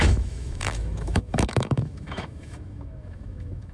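A car door slammed hard, a loud sudden bang about a quarter second in, followed by several sharp knocks and clatters over the next two seconds before things settle.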